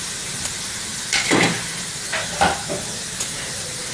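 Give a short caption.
A disc of sev, gram-flour noodles, frying in hot oil in a pan: a steady sizzle.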